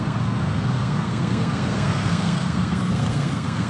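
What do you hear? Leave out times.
Steady street traffic noise, with motorcycle and car engines running and passing.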